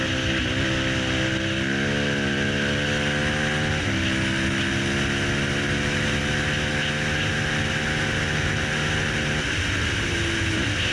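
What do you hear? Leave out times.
Dinli 450 quad's single-cylinder four-stroke engine pulling through the gears.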